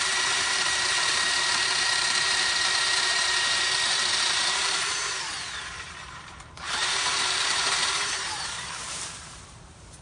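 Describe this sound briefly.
Bauer 20V cordless electric chainsaw running in three bursts.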